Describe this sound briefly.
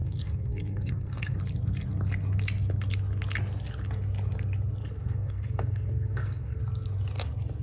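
A small dog gnawing on a chew bone: irregular wet crunches and clicks of teeth on the chew, over a steady low hum.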